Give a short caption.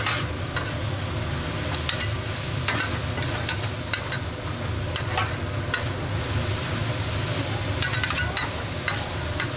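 Stir-fried gopchang (intestines with vegetables) sizzling in a hot pan as it is stirred, with frequent sharp clicks and scrapes of the utensils against the pan.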